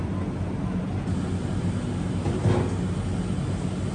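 Steady rushing background noise with a low machine hum, and one brief louder knock or clatter a little over halfway through.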